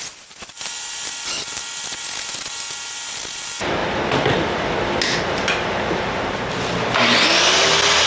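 Cordless drills drilling pilot holes and driving screws into wooden shelf brackets, heard in short clips cut one after another, with a few sharp clicks. The sound gets louder and fuller about six and a half seconds in.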